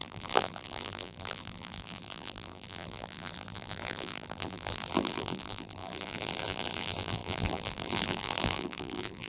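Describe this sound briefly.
Padded plastic mailer crinkling and crackling as hands handle it and tear it open.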